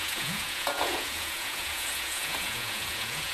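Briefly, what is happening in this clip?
Chicken pieces frying in bubbling hot oil in a wok, a steady sizzle, with now and then a sharp click or scrape of the spatula against the wok as the pieces are turned.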